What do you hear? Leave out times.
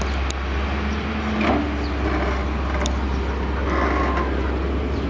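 Caterpillar 320CL long-arm excavator's diesel engine running steadily.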